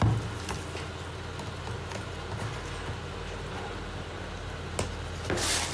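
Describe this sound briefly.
Bubble wrap and plastic packaging crinkling and tearing as a parcel is unwrapped by hand, in bursts.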